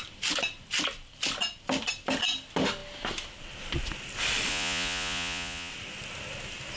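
Heavy cleaver chopping garlic sprouts on a wooden stump chopping block, about three sharp chops a second for roughly three seconds. Then a wok of water at a rolling boil with sliced beef tripe in it: steady bubbling and hiss.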